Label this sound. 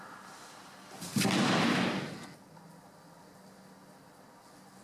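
hands on paper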